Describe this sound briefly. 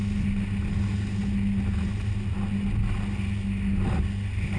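Motorboat engine running steadily under way, heard from on board along with water and wind noise.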